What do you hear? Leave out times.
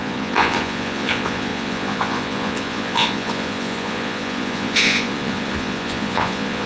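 Sharp clicks and light knocks of a Walther Rotex RM8 air rifle's metal action being handled and seated into its wooden stock.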